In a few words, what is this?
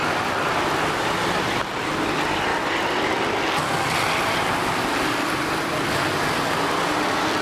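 race car engines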